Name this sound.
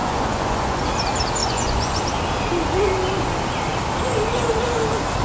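animal call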